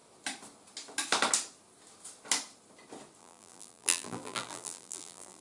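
Fingers scratching and picking at packing tape on a cardboard box: short, irregular scrapes and rustles, with a few louder clusters.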